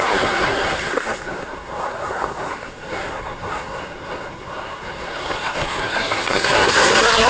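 WLToys 124019 RC buggy driving on gravel: the whine of its brushed electric motor and the rush of its tyres over the loose surface, growing louder near the end.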